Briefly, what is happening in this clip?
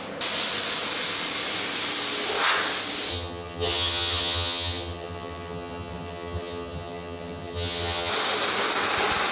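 Gravity-feed paint spray gun with a large 1.7 mm tip spraying polyester primer.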